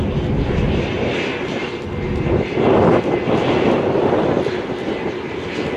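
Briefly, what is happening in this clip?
Cessna 425 Conquest I's twin Pratt & Whitney PT6A turboprops running as the aircraft taxis.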